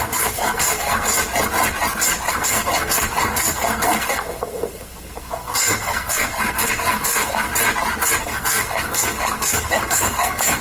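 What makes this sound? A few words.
hand plane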